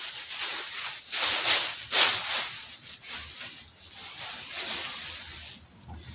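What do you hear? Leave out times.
Leafy birch branches rustling and crackling as they are handled and gathered into bundles for bath besoms.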